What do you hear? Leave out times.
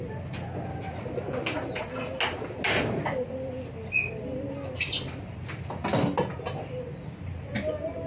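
A few sharp clicks and knocks of kitchen utensils, bowls and the gas stove.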